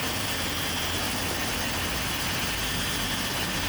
桃米溪, TaoMI Li, 埔里鎮 - Cicadas cry
Cicadas cry, In the stream, Near Parking
Zoom H2n MS+XY